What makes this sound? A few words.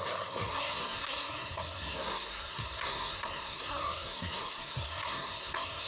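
frying food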